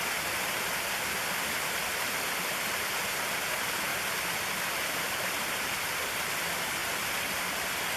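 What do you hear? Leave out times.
Water from a small rock waterfall cascading over boulders into a pool.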